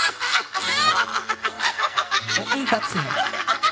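Several people laughing at once, with a few high-pitched squeals rising over the laughter.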